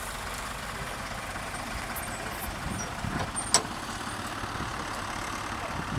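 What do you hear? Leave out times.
Heavy diesel engines of a lorry and a tractor idling steadily.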